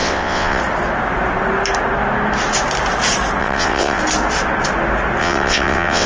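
A basset hound's paws and claws clicking and tapping here and there as he moves about, with a soft knock about four seconds in, over a steady low hiss.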